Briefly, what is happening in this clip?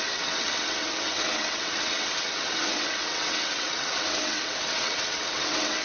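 Elio Valeri 4M/65E copy lathe's sanding device working turned wooden pieces: a steady, even hiss of abrasive belts rubbing on the spinning wood, with a faint machine hum underneath.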